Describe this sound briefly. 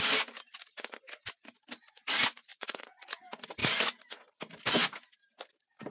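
Cordless impact wrench run in about six short bursts on a car wheel's lug nuts, loosening them to take the rear wheel off.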